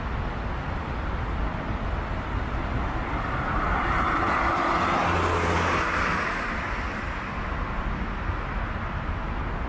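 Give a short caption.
City road traffic at an intersection.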